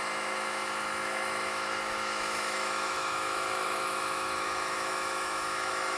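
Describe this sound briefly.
Milling machine spindle running at about 3200 RPM on its VFD, an end mill cutting a full-width slot in a metal swage block by conventional milling. It makes an even whine of several held tones that does not change.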